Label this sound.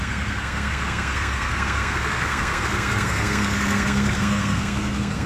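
tractor engine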